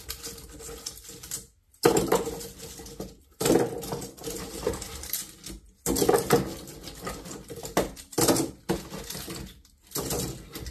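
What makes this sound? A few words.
hard objects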